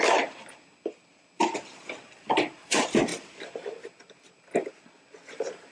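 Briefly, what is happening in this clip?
Irregular rustling, crinkling and light knocks from a black heeled shoe being handled and put on.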